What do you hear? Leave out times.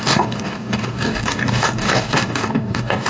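Small cardboard box being opened by hand: flaps and inner card pulled and flexed, giving a run of short sharp clicks and rustles.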